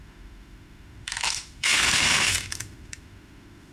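A page of a stamp stock book being turned: a short rustle, then a louder, longer papery swish about two seconds in that lasts most of a second, followed by a faint click.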